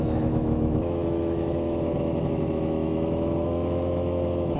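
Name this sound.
snowmobile engine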